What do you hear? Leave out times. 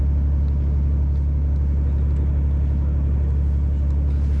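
Passenger train running noise heard inside the carriage: a loud, steady, low engine hum as a diesel multiple unit pulls away under power.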